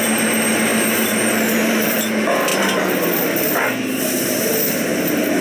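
Loud, steady drilling-rig floor machinery noise: a dense drone with several held tones. The tones shift pitch about a third of the way in and again past the middle, and a high whine drops away near one and a half seconds in.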